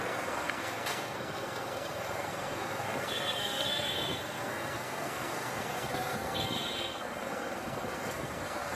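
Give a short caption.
Street traffic noise running steadily.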